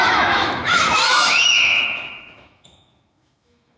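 A group of children shouting "hoi!" together as karate kiai: two shouts, the second drawn out and fading by about two seconds in.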